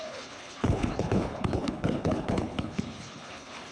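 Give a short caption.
Aerial fireworks going off.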